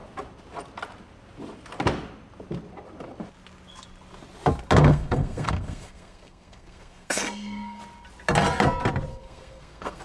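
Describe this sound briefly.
Camping gear being handled and packed.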